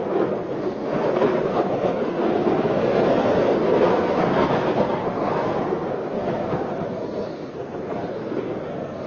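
Jet engines of a taxiing KLM Boeing 737 running at taxi power: a steady rumbling noise that swells about two and a half to three and a half seconds in and eases off toward the end.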